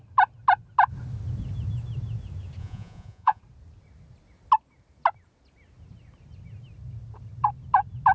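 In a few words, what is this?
turkey call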